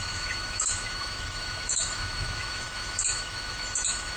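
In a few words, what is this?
computer mouse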